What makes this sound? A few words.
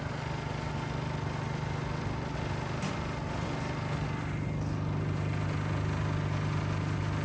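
generator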